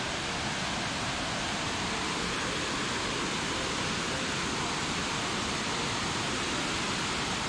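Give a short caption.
Steady, loud rushing of falling or fast-running mountain water, an even noise with no breaks.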